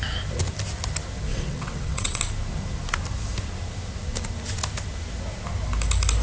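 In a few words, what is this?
computer keyboard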